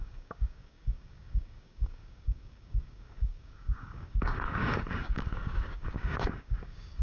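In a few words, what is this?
camera handling noise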